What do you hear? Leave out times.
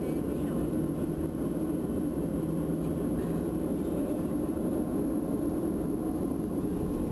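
Steady, loud jet airliner cabin noise while taxiing: a constant low rumble and hum of the jet engines, heard from inside the cabin at a window seat over the wing.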